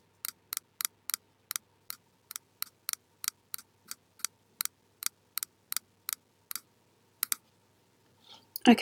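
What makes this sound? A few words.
computer mouse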